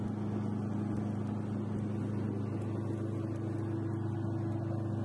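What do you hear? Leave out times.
Kubota diesel engine of an engine-driven welding generator running steadily at low speed.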